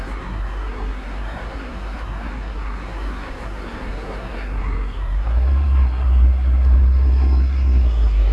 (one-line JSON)
{"title": "Wilmersdorf, Berlin, Deutschland - lehniner platz", "date": "2016-04-17 19:30:00", "latitude": "52.50", "longitude": "13.30", "altitude": "40", "timezone": "Europe/Berlin"}